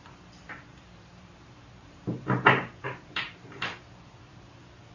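A quick series of about six short knocks and clatters, packed into under two seconds a little past the middle.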